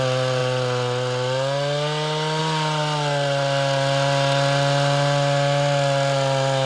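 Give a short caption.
Ported Homelite Super XL Auto two-stroke chainsaw running flat out through a log round, its pitch sagging slightly under load now and then.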